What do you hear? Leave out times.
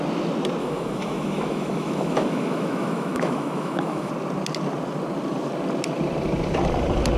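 Street traffic noise heard from a moving bicycle, with scattered sharp clicks and rattles.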